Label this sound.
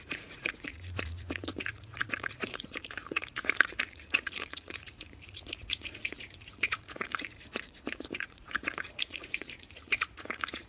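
dog eating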